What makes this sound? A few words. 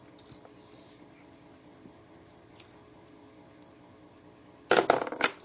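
cutlery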